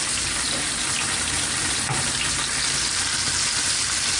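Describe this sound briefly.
Whole red snapper pan-frying in a little cooking oil: a steady sizzle. A few sharp clicks of metal tongs against the pan come through as the fish are handled.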